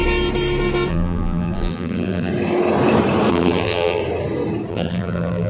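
A vehicle horn sounds for about a second. Then road-traffic noise swells as a vehicle passes and fades again.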